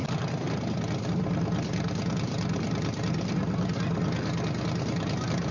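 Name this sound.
car engine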